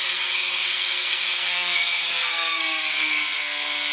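Small angle grinder with a thin cut-off disc cutting a slot into a metal dessert spoon: a steady, loud grinding hiss and motor whine, the whine's pitch sagging slightly in the second half.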